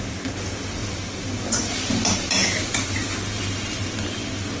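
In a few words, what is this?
spoon and bowl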